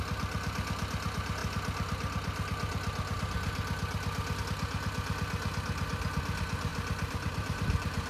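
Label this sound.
tractor engine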